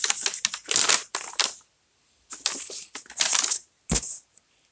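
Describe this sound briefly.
Sheets of drawing paper rustling and crinkling as they are handled and turned, in two bursts.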